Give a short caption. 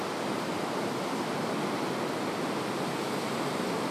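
Steady rush of Arabian Sea surf breaking on a beach, an even wash of noise with no single wave standing out.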